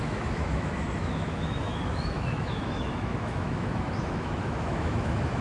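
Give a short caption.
Steady hum of city road traffic, with a few short high chirps.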